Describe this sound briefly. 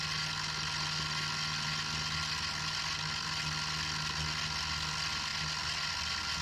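Benchtop milling machine running steadily with a whine.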